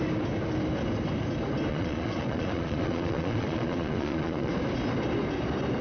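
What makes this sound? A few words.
freight train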